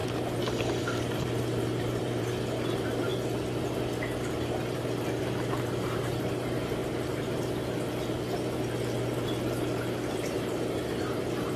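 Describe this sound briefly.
Reef aquarium water circulating with its pump running: a steady low hum under constant trickling and bubbling water.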